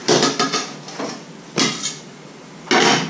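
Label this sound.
frying pan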